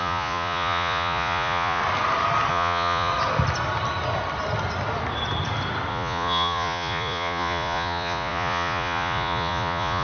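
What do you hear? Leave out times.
Busy indoor volleyball hall: many voices talking and shouting over one another, with thumps of volleyballs being hit and bounced. Short high whistle blasts sound several times across the hall, typical of referees' whistles.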